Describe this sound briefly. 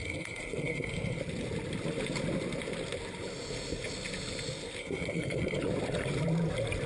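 Scuba diver breathing through a regulator, heard underwater.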